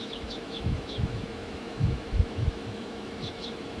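Small birds chirping in short high calls, a few in quick succession near the start and again near the end, over irregular low rumbles and a faint steady hum.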